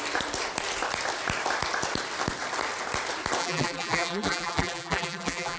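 Congregation applauding: many separate hand claps over a general patter, dying away near the end.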